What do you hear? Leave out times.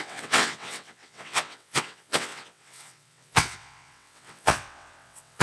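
Axe splitting firewood on a wooden chopping stump.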